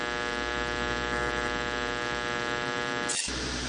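Low, steady electrical hum with a buzzy row of overtones on a security-camera recording, broken off by a short burst of static about three and a half seconds in, after which only a faint hiss remains.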